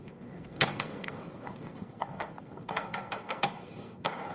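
Small plastic clicks and rattles of propellers being handled and fitted onto a selfie drone's motor hubs, a dozen or so scattered clicks, with a short rubbing scrape near the end.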